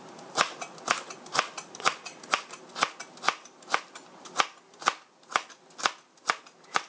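Chef's knife cutting a carrot into thin matchsticks, the blade knocking on the cutting board in a steady rhythm of about two strokes a second.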